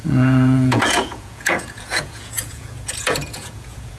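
Rail-mounted WD Purple hard drive being handled into the metal front drive bay of a Hikvision NVR: four sharp clicks and knocks of the drive and its rails against the cage. The clearest clicks come about a second in and near the end. A short voiced 'uh' is heard just before the first click.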